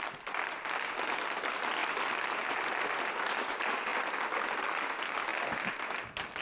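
Congregation applauding, a dense patter of many hands clapping that dies away near the end.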